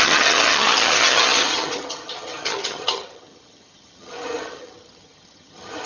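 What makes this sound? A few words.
weigh filler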